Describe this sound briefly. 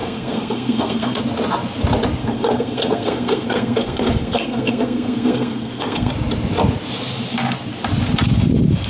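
Hands removing and fitting 3D-printed plastic panel braces and threaded plastic bolts: a string of small clicks, taps and rattles.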